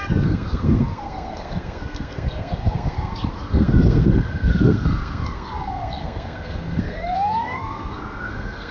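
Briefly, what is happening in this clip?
A siren wailing.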